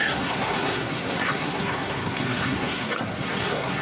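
Beach ambience: a steady wash of noise with a few faint, short high-pitched cries over it.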